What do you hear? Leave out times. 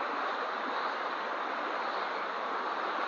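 River water rushing steadily past, an even, unbroken flow sound.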